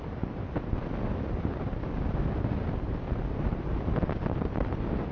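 Wind buffeting the camera microphone with a steady low rumble, and a brief cluster of short sharp sounds about four seconds in.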